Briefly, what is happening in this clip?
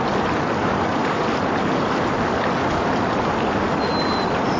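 A creek flowing with a steady rush.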